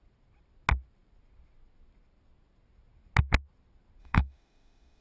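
Five sharp knocks on a head-mounted camera as a skydiver handles a landed parachute: one about half a second in, a quick pair around the middle, and two more toward the end, over a faint low rumble of light wind.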